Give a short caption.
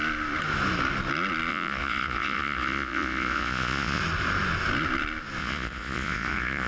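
Dirt bike engine revving up and down again and again as the rider accelerates and backs off through the ruts, corners and jumps of a motocross track.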